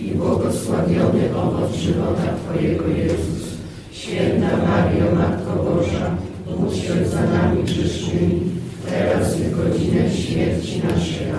Milk Grotto Church, Bethlehem - Singing, chanting and praying
This church was built upon a cave in which they say Jesus was fed with milk during the first weeks of his life. Today hundreds of religious pelgrims are visiting this place; some of them singing, chanting and praying ritual songs. While I was recording the ambiance, a group of polish tourists came in. (Recorded with Zoom4HN)